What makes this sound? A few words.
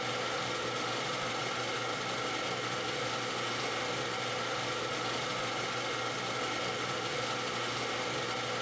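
telephone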